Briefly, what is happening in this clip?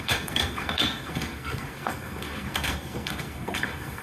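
Ceiling fan running: a steady low hum under irregular bursts of light clicking and rattling.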